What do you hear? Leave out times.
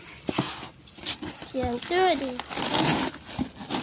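Bubble wrap and a cardboard box crinkling and rustling as a wrapped parcel is handled.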